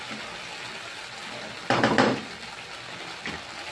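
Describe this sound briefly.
Sardines and squash in tomato sauce sizzling steadily in a wok.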